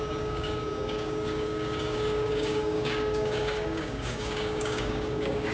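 Steady machinery hum made of several fixed tones, with a few faint clicks about every second and a half.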